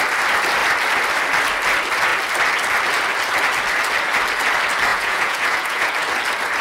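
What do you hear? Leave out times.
Audience applauding: a loud, steady round of clapping.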